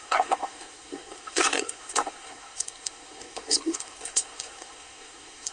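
Brake lines with metal banjo fittings being handled and laid down on a towel: a few light clicks and clatters, the loudest about one and a half seconds in.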